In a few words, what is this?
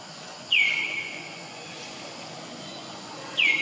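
bird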